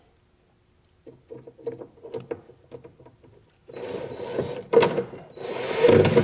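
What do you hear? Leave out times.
DeWalt cordless drill driving a screw through a metal shelf standard into a wooden cabinet side. Small handling clicks come first.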